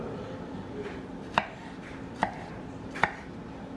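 Kitchen knife chopping red onion on a wooden cutting board: three sharp knocks of the blade hitting the board, a little under a second apart, over a low steady hum.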